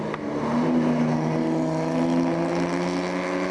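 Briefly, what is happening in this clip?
Vintage sports racing car engines running hard at speed.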